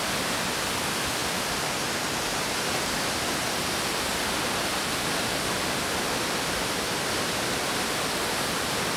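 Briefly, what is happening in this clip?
Waterfalls pouring: a steady, unbroken rush of falling water.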